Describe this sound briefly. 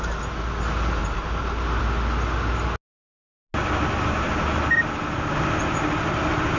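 Bus engine drone and road noise heard from inside the bus cabin as it drives a winding road, steady throughout.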